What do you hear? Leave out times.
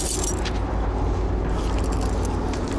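Keys and a metal keyring jangling in short, irregular clinks as a whistle-and-compass keychain is handled, over a steady low rumble.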